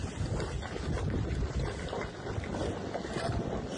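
Wind buffeting the microphone in irregular low surges, with faint irregular crackles and knocks beneath it.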